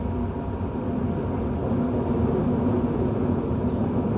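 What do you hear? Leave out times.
Running noise of a Yokohama Municipal Subway 3000A-series train with Mitsubishi GTO-VVVF inverter drive, heard from inside the car.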